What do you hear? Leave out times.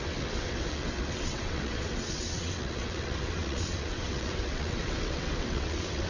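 Freight train rolling past close by, steel wheels clattering over the rails in a steady loud rumble.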